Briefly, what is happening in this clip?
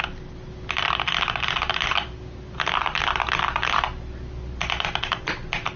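Custom SAM S65v2 mechanical keyboard with lubed Gateron Oilking linear switches on a polycarbonate plate.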